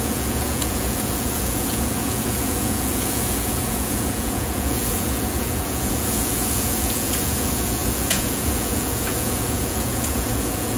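Marinated beef short ribs hissing steadily on the hot grate of a ceramic kamado grill, under a low hum. One sharp click of the metal tongs comes about seven and a half seconds in.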